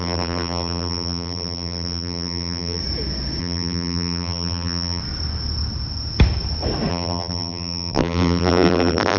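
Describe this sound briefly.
Aerial fireworks shells bursting.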